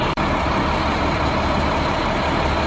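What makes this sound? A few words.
fire engine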